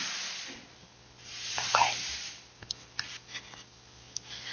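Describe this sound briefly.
A woman whispering softly and intermittently.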